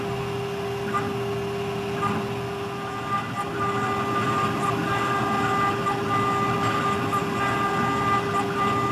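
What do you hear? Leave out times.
CNC engraving machine spindle running with a steady whine while its cutter engraves a steel plate.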